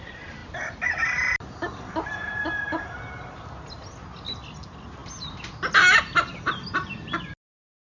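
Chickens clucking and calling faintly, with a louder call about six seconds in. The sound cuts off shortly before the end.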